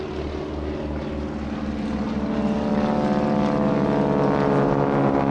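Two Boeing Stearman biplanes' radial engines and propellers running in a formation pass, the sound growing steadily louder as they approach.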